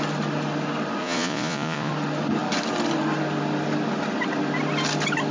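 Outdoor ambience with faint birds chirping, over a steady low hum.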